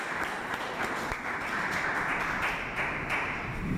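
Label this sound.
applause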